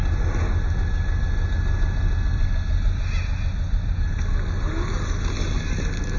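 Radio-controlled scale crawler's electric motor whining faintly and steadily, dropping out for a couple of seconds midway, over a steady low rumble.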